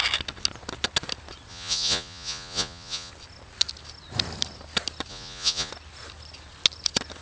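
Footsteps of a hiker walking across a grassy pasture, heard as many irregular sharp clicks and crackles over a steady low rumble.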